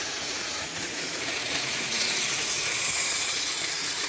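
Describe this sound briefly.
Märklin model trains running on the layout's metal track: small electric motors whirring and wheels clicking over the rails.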